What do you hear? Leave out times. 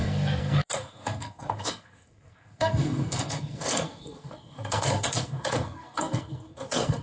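Hands working on a rice mill's sheet-metal husk blower unit: scattered metal clicks and knocks.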